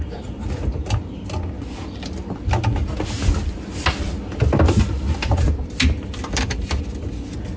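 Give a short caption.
Plastic drain pipe fittings being handled and tightened under a sink: scattered clicks, knocks and rubbing of plastic parts and slip nuts.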